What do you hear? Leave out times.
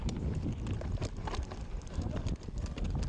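Mountain bike clattering over rough ground, with many irregular knocks and rattles, and wind rumbling on the microphone.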